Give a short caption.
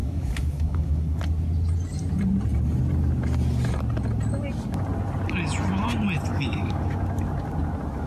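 Steady low engine and road rumble heard inside a moving car's cabin.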